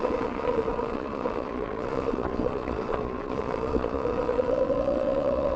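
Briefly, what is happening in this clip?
Sur-Ron X electric dirt bike riding at low speed on a dirt trail: its electric motor gives a steady whine that drifts gently up and down in pitch with speed, over a rough rushing noise of tyres on dirt.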